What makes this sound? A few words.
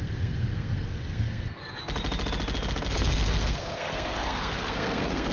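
machine gun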